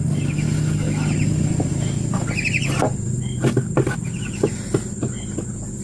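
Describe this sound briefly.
Scattered wooden knocks and bumps as an electric water-pump motor is shifted on a plank bench against a wooden board.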